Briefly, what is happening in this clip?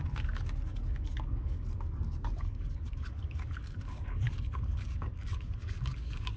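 Toothbrush scrubbing a dog's teeth, with many small wet clicks from the dog's mouth as it chews at the brush.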